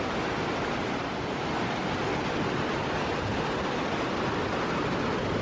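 Steady rush of water: the swollen Taughannock Creek pouring over rocks below Taughannock Falls.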